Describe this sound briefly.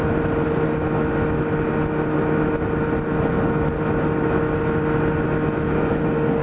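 Kawasaki Z1000 inline-four running through an open, unsilenced Atalla 4-into-1 exhaust, holding a steady drone at constant highway cruising speed.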